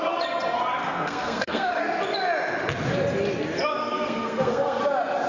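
Live indoor basketball game sound echoing in a gym hall: a ball bouncing on the court, sneakers squeaking, and players' voices calling out.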